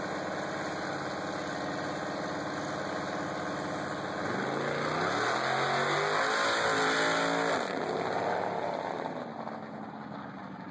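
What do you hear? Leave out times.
First-generation Chevrolet Camaro holding at the drag-strip start line.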